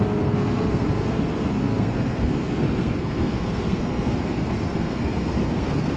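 Fast water of a small mountain stream rushing over rocks, a loud, steady hiss.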